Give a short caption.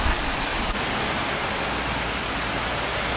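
Vehicles on a rain-soaked road, tyres hissing through the water.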